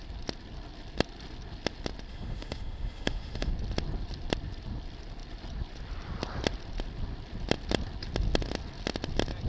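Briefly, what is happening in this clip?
Wind rushing over a bicycle-mounted camera's microphone, with tyre and road noise from the moving bike and frequent small clicks and rattles as the mount shakes over the road surface.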